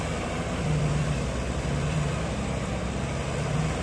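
Tractor diesel engines labouring under load as a Kubota tractor tows a John Deere 5050D stuck in deep mud, its rear wheels spinning. The low engine note swells and fades about once a second over a steady rushing noise.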